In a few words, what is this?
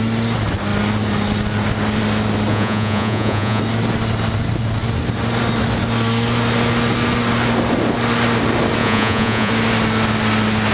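snowmobile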